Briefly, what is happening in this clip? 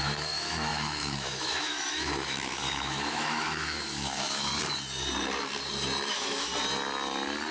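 Align T-Rex 600E electric RC helicopter in aerobatic flight: the motor and rotor whine rises and falls in pitch again and again as the helicopter manoeuvres.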